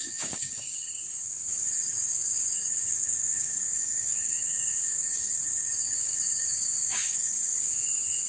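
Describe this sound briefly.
Forest insects keep up a steady high-pitched buzzing chorus over a fainter, lower steady whine.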